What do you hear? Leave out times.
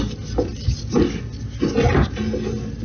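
A new rubber transmission drive belt being fed by hand through a riding mower's frame: irregular light rubbing, scraping and small taps as the belt slides against the metal frame, brackets and belt guards.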